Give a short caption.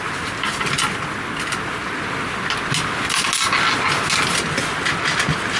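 Small metal screws and fittings clicking and jingling as they are handled and set down, in scattered bursts of light clicks with two busier clusters.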